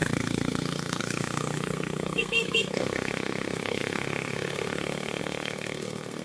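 A motor vehicle's engine running steadily, with a short run of high chirps about two seconds in.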